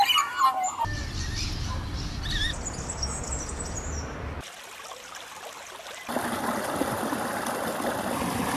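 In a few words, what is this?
birds and stream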